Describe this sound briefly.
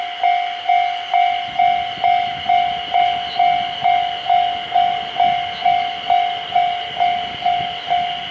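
Japanese railway level-crossing alarm ringing in an even, repeating rhythm, the signal that a train is approaching and the barriers are down.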